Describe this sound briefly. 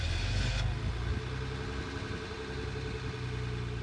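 A Mercedes R107 280SL's straight-six engine starting.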